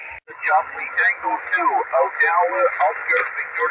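Single-sideband voice from a distant amateur station coming through a Yaesu FT-817 receiver's speaker on the 20-metre band: narrow, tinny and unintelligible, over steady receiver hiss. The sound briefly drops out about half a second in.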